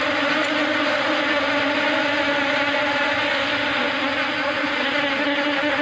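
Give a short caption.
A mass of agitated honeybees buzzing in a steady, loud drone as the colony is disturbed and moved by hand.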